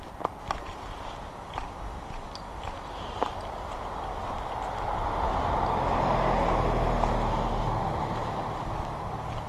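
Footsteps crunching on a dirt forest trail. Then a vehicle passes on the adjacent road: its tyre and engine noise swells to the loudest point about six and a half seconds in and then fades.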